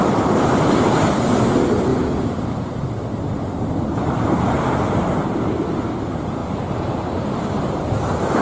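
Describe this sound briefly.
Ocean surf breaking and washing over the boulders of a rock jetty: a continuous rush that swells louder as each wave breaks.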